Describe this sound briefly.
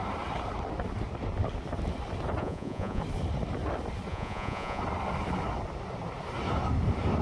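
Container wagons of a long freight train rolling past at speed.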